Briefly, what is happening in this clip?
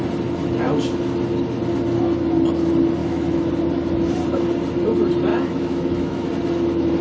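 A steady, even drone holds one pitch all through, with faint distant shouts from soccer players calling on the field.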